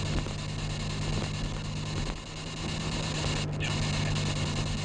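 Spirit box radio sweeping through stations as steady static hiss, with a short break in the hiss near the end and a fragment that the uploader takes for a spirit voice saying "just don't". Car road noise hums underneath.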